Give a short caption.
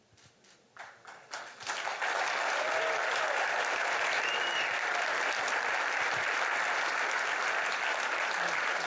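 Audience applause.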